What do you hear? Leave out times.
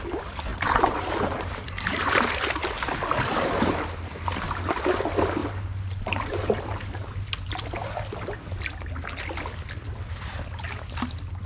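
Canoe paddle strokes in flood water: irregular splashes and drips from the blade, over a steady low rumble.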